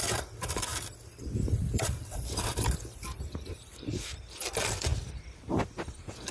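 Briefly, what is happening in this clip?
Hand hoes chopping into and scraping soil in irregular strokes as a furrow is dug.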